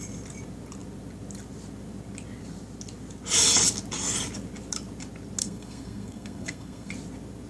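Close-up eating sounds of a person chewing spoonfuls of tiramisu cake with cream and kiwi: soft wet mouth clicks throughout, and a loud wet slurp as a spoonful goes into the mouth about three and a half seconds in.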